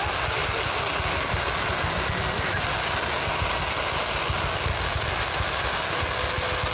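Ground fountain fireworks spraying sparks, a steady hissing rush with dense irregular crackling.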